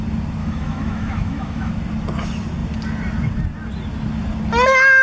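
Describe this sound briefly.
A steady low outdoor rumble.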